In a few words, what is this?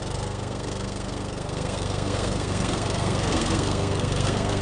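lawn mower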